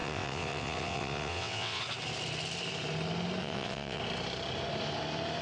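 Engine of a drag-racing vehicle at full throttle off the start line, its pitch climbing steadily over a few seconds as it accelerates down the strip.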